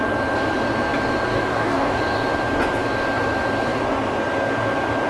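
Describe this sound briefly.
Škoda ForCity Smart Artic tram running along its track, heard from inside at the front.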